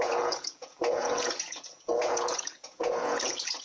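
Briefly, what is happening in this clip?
Electrolux Turbo Economia 12 kg (LTE 12) top-loading washing machine agitating a load of blankets in deep water.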